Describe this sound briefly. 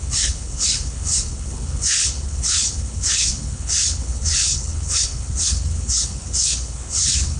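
A piece of foam sponge loaded with pink paint being stroked over a sheet of EVA foam.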